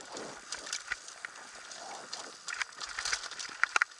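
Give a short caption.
Downhill mountain bike ridden fast over a rocky trail, heard from the rider's helmet: the bike rattles with many sharp clicks and knocks.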